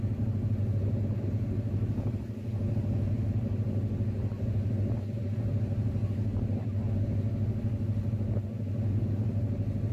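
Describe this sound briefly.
Tour boat's engine running at a steady pace, a constant low drone with a deep hum that never lets up.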